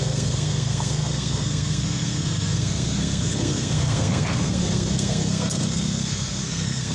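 A steady low hum, like a motor running, with a few short crackles about halfway through.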